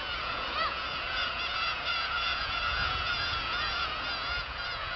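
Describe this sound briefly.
A large flock of black-tailed gulls calling without a break: many overlapping cat-like mewing cries.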